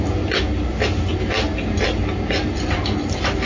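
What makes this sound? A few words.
chewing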